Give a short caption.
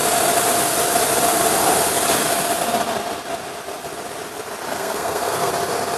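CNC router gantry and head traversing along the table under motor drive while the tool is moved to a measuring point.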